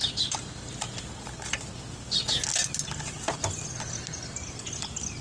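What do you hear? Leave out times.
Metal socket wrench working a bolt: scattered light metallic clicks and clinks.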